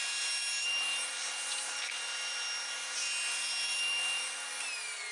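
Table saw running and cutting through a white-faced particleboard panel on a crosscut sled, a steady machine hum with a hiss of cutting. Near the end the pitch falls, then the sound cuts off abruptly.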